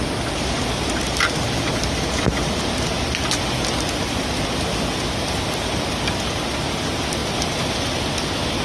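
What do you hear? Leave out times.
Steady rain falling: an even hiss with scattered sharper drops ticking on nearby surfaces.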